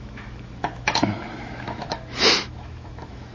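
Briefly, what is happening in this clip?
A few light metallic clicks as a steel lug wrench is fitted onto a wheel's lug nut.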